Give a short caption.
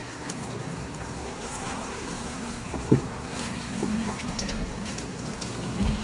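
Steady low hum with scattered soft clicks and taps, a few of them sharper and louder, like small drips.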